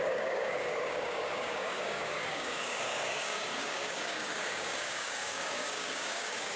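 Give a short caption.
O-gauge model train, a Santa Fe F-unit diesel pulling streamlined passenger cars, rolling past close by with a steady rumble of wheels on the three-rail track.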